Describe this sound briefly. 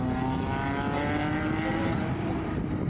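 Porsche 997 GT3 flat-six engines at racing speed, the engine note rising and falling as the cars accelerate, shift and brake through the corners.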